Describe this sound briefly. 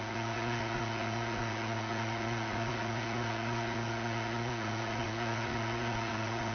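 Homemade breath-fed CO2 laser rig running.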